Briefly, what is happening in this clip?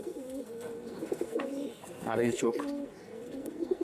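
Several domestic pigeons cooing continuously, low warbling calls that rise and fall and overlap one another.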